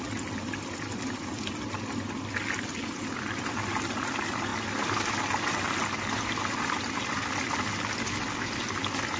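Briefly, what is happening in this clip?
Breaded chicken cutlet shallow-frying in hot olive oil in a frying pan.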